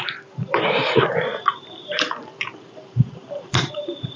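A person chewing a mouthful of rice and curry, with wet smacking and sharp lip-smack clicks at irregular intervals.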